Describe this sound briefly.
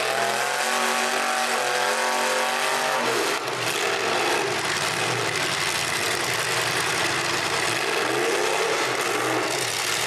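Several demolition derby cars' engines revving hard at the same time, pitches rising and falling over one another, with a few sharp bangs from time to time.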